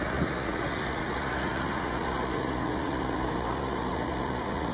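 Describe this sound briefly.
Heavy vehicle engine running steadily, with a few short knocks.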